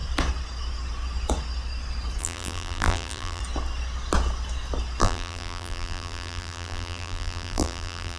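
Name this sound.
mouse click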